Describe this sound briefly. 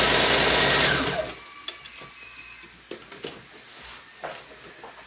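Electric domestic sewing machine running as it stitches a seam through printed fabric.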